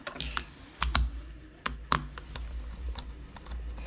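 Irregular sharp plastic clicks and taps as a white three-pin mains plug is put back together, with a screwdriver working at its screw.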